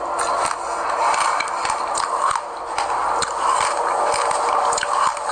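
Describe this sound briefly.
Loose sesame seeds rustling and crackling as a seed-coated bar on a stick is pressed and rolled through a bowl of seeds, mixed with crunchy chewing of sesame seeds: a dense, continuous crackle full of small clicks.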